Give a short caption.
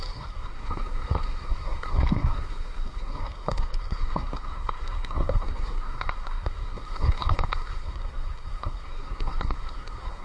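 Mountain bike ridden over rough, rocky dirt singletrack: the tyres roll with a steady hum and low rumble while the bike rattles and knocks over bumps and stones, with a few harder jolts.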